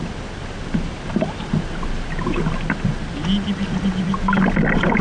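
Water lapping quietly around sea kayaks, then a burst of paddle splashes and small knocks on the hulls near the end as the paddling starts again.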